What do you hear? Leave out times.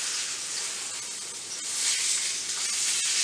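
Beef rump roast searing in a hot frying pan, its freshly turned side sizzling steadily.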